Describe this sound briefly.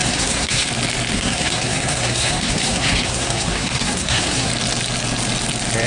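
Salmon fillets crusted with thin potato slices frying potato-side down in clarified butter in a stainless steel frying pan: a steady sizzle with dense, fine crackling, the potato scales browning.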